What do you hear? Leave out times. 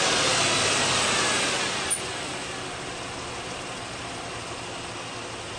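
Subaru Legacy 3.0R's EZ30 3.0-litre flat-six idling.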